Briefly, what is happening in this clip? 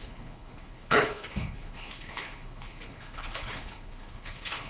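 A crawling baby's hands patting and scuffing on a hard kitchen floor: light, scattered taps.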